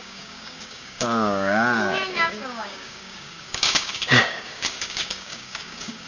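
A person's wordless drawn-out vocal sound, rising and then falling in pitch for about a second, followed a couple of seconds later by a few brief clicks and crackles of handled paper or toy.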